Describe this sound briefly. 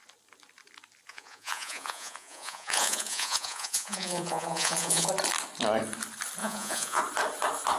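Plastic and paper packaging crinkling and rustling as gloved hands open and handle an evidence swab kit. Low voices come and go in between.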